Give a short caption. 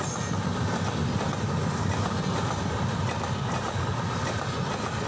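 Express train coaches passing close by at speed: a loud, steady rumble and rush of steel wheels on the rails that keeps up without a break.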